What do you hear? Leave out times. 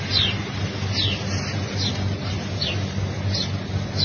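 A small bird chirping over and over.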